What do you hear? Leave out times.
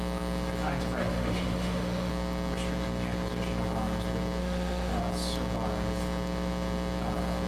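Steady electrical mains hum with a stack of even overtones, with a faint, distant voice talking beneath it.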